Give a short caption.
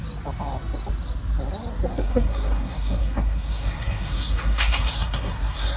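Brahma chickens clucking in short, repeated calls.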